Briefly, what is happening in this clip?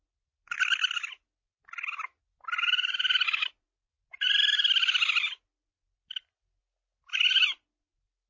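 Asian palm civet (musang pandan) calls played as a hunting lure.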